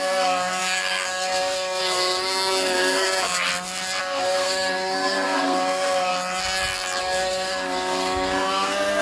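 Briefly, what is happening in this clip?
Control-line stunt model airplane's motor and propeller droning steadily as the plane flies round the pilot on its lines.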